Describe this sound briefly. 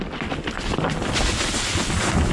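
Mountain bike descending a rough trail at speed, heard from an action camera on the bike: wind rushing over the microphone, tyres rolling on the dirt and a constant rattle of knocks as the bike goes over bumps.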